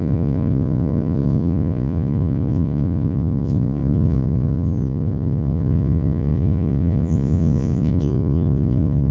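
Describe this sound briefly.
Steady engine and road rumble heard inside the cabin of a moving car.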